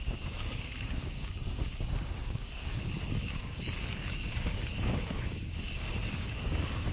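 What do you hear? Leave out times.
Mountain bike riding down a dirt trail: tyres and frame rumbling and rattling over the ground, with many small knocks from bumps, under heavy wind noise on the microphone.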